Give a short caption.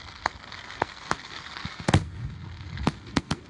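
Fireworks display.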